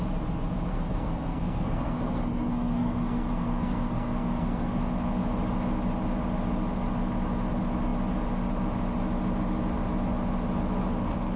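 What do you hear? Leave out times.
Heavy diesel engine running at a steady, unchanging speed, a constant low drone.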